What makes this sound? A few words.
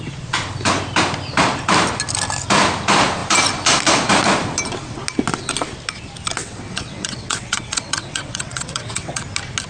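cleaver chopping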